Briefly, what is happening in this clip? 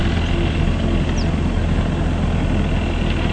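A car engine running steadily, heard as an even low hum that neither rises nor falls, with a few faint short high chirps over it.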